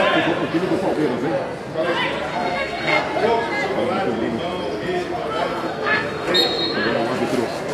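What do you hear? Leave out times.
Overlapping chatter of several men's voices at a small football ground, no single speaker clear.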